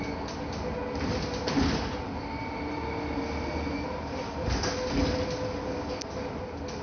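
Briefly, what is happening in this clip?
Electric traction motor of a Solaris Urbino 12 Electric bus whining as heard from inside the cabin.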